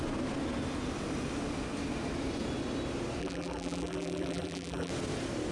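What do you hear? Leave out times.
Steady vehicle noise with no clear single event.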